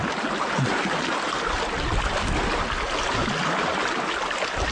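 Small waves lapping and splashing against shoreline rocks, with wind gusting across the microphone from about two seconds in.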